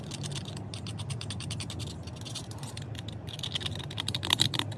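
A small metal pick scrapes and scratches rapidly inside the metal float bowl of a Kohler Courage 149cc carburetor, making a fast, uneven run of scratches and clicks as the bowl is cleaned out. The strokes come thicker and louder near the end.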